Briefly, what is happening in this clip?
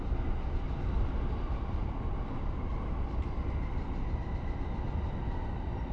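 Inside the front car of a JR East E231-series electric train: a steady rumble of wheels on rail.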